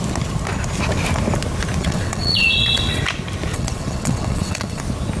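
Wood campfire of split logs crackling, with irregular sharp pops and snaps over a low steady rumble of the flames. A short high whistle sounds once about two and a half seconds in.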